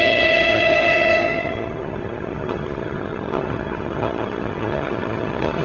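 EP1 electric locomotive sounding one horn blast of about two seconds, a single steady tone that dips slightly in pitch as it starts. The horn is followed by the approaching passenger train running, with a few faint clicks from the wheels.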